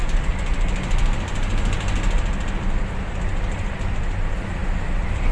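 Steady low rumble on board a bulk carrier under way in a rough sea, with a fast, even rattle of ship fittings over it.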